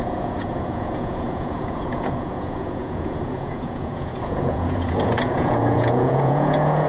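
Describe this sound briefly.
Steady road and engine noise inside a moving car.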